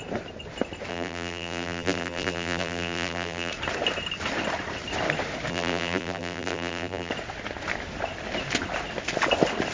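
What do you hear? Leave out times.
Footsteps and rustling through dry reeds and shallow muddy water as a hunter and his dog work the cover: a dense, irregular run of crackles, snaps and small splashes.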